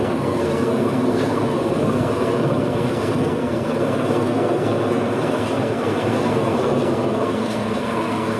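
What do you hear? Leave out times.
Helicopter hovering overhead while lifting a wooden utility pole on a long cable line: a loud, steady rotor and engine drone that holds even throughout.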